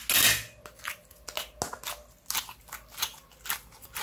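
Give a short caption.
Hands squeezing and pulling apart soft slime and clay, making an irregular run of small sticky clicks and crackles, with a few louder squishy bursts spread through.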